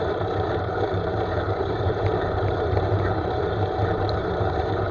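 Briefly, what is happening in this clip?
Steady rush and rumble of wind on a handlebar-mounted camera's microphone as a road bike rolls along the road at speed, with road noise from the tyres.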